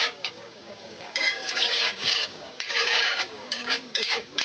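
Metal slotted spoon scraping and stirring sliced vegetables in a square cast iron Dutch oven, a quick, uneven run of scrapes against the pan's iron bottom and sides.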